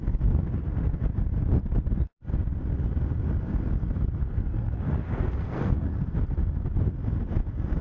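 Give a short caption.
Motorcycle riding at a steady cruising speed: wind rushing over the microphone mixed with the engine and road noise.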